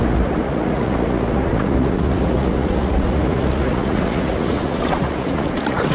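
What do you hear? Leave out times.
Wind buffeting the microphone over choppy sea water sloshing and slapping against a sea kayak's hull, with sharper splashes now and then.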